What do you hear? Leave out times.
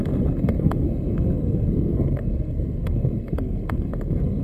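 ATV engine running as the quad drives over a snow-covered track, heard as a steady, muffled low rumble with scattered small clicks and rattles.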